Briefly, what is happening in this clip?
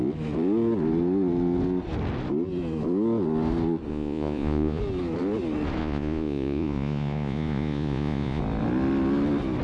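Yamaha motocross bike's engine, heard from on the bike, revving up and easing off again and again as it is ridden hard, its pitch climbing through each burst of throttle and dropping sharply between them.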